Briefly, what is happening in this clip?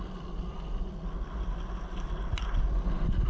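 Wind rushing over the microphone and the rumble and rattle of a mountain bike rolling down a rough gravel and dirt track, with occasional sharp knocks from bumps and stones.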